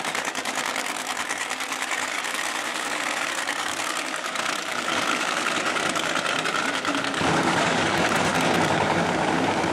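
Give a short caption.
Supercharged nitromethane V8 engines of NHRA Funny Cars running loud through a burnout and on the track.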